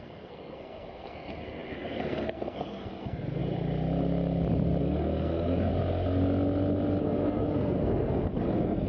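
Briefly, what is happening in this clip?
Highway traffic swelling and fading as several vehicles pass.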